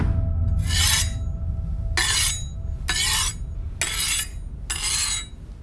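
Kitchen knife being sharpened: five strokes of the blade, about one a second, over a low steady drone. A sharp thud right at the start.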